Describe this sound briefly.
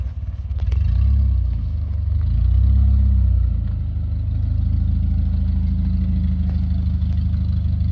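Sixth-generation Honda Accord engine idling through its new exhaust, which has no catalytic converter.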